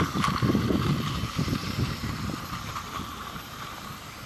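Battery-powered Plarail toy train running past on plastic track, its small motor and wheels whirring and rattling, growing fainter as it moves away.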